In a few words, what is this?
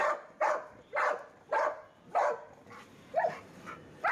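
dog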